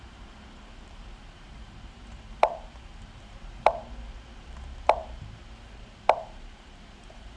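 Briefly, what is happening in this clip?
Lichess board move sounds from the chess site: about a dozen short, clicky plops in quick succession, one for each move played by either side in a fast bullet game.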